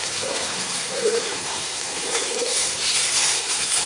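Aloo tikki pieces sizzling in shallow oil on a flat iron tawa, a steady hiss with light crackling that picks up near the end. A low, warbling cooing call repeats several times in the background.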